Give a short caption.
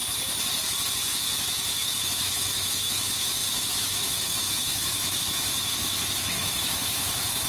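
Engine-driven sawmill band saw running steadily as it rips lengthwise through a squared timber beam, a constant engine drone with a high-pitched blade sound over it.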